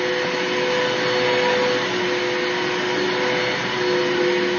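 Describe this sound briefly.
Upright vacuum cleaner running steadily while it is pushed over carpet: a constant motor hum with two steady tones under a broad whoosh.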